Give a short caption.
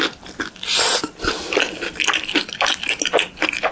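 Close-miked eating sounds.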